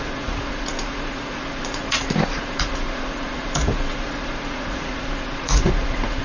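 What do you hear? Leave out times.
A few scattered computer mouse and keyboard clicks.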